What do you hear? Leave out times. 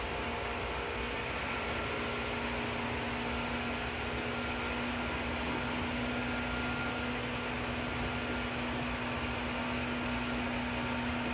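Seibu 2000 series field-chopper-controlled electric train running at speed, heard from inside a passenger car: a steady rumble of wheels on rail with a constant low hum and faint higher tones.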